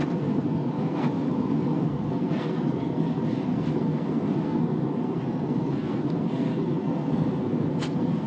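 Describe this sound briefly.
Steady cabin roar of an Airbus A321 airliner in flight after take-off, engine and airflow noise heard from inside the cabin.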